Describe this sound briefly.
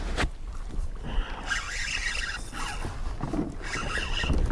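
A hooked red drum being fought from a kayak with a spinning rod and reel: the reel works in two rasping spells, with a few knocks against the kayak.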